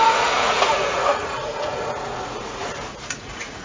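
Toy mini leaf blower running with a steady whir, then winding down and fading out from about one and a half seconds in. A sharp click follows near the end.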